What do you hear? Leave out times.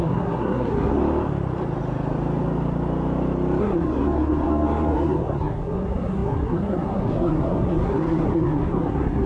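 Honda Wave 125's single-cylinder four-stroke engine heard from on the bike while riding.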